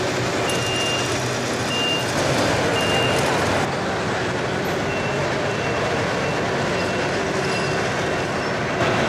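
Busy exhibition-hall din of running model vehicles, with a short high beep repeating about once a second, like a reversing alarm. The mix changes abruptly about three seconds in and again near the end.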